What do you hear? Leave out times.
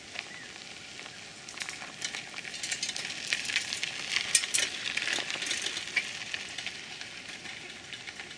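Bicycle tyres crackling over dry leaves and gravel on a dirt road.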